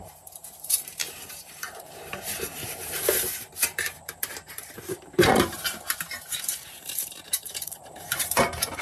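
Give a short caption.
Sequins and confetti being poured and shaken from small plastic cups onto slime in a glass dish, a light rustle with scattered sharp clicks and taps of the plastic containers, four of them loud.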